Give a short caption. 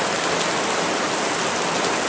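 Heavy rain falling steadily through tall forest trees: an even, unbroken hiss.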